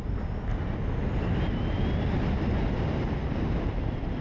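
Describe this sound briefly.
Steady wind buffeting on the microphone and road noise from a BMW i3s electric car driving along at speed, a heavy, even low rumble with no engine note.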